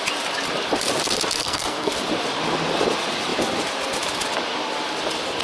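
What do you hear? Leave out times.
Hand trowel digging and scraping into garden soil and dry mulch in short, irregular strokes.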